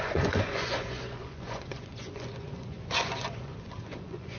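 Paper sandwich wrapper crinkling and rustling in a few short bursts: a couple of sharp ones in the first half-second and another about three seconds in.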